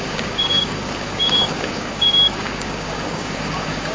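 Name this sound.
beep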